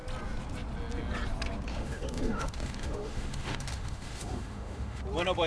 Pacífico Puente Abierto - Transecto - Huerto Adelfas